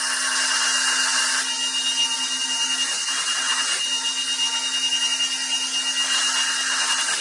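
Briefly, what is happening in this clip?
Belt grinder running with a steady hum and high whine while a hand-forged steel axe head is pressed against the abrasive belt in repeated passes.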